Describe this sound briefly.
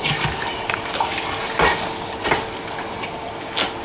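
Kitchen tongs clicking lightly against the metal inner pot of an electric pressure cooker as cooked carrots are lifted out, about four short separate clicks, over a faint steady hum.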